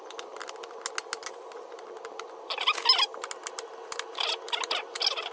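Kitchen knife cutting peaches into chunks on a wooden cutting board: irregular light knocks of the blade against the board, with a few short scraping slices through the fruit.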